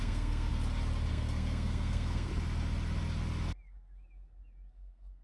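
A car engine running steadily close by. It cuts off suddenly about two-thirds of the way through, leaving quiet outdoor air with a few faint bird chirps.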